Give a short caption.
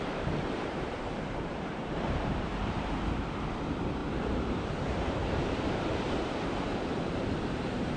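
Surf washing steadily onto a sandy beach, swelling and easing slowly, with wind buffeting the microphone as a low rumble.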